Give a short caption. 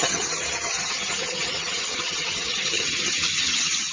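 Water running from a sink faucet.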